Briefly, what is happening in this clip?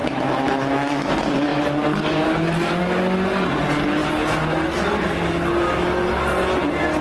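A rally car's engine running hard on the circuit, its pitch climbing and dropping as it is worked through the gears.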